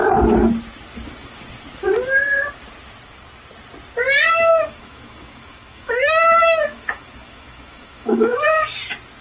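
Domestic cat meowing repeatedly: five meows about two seconds apart, each rising then falling in pitch.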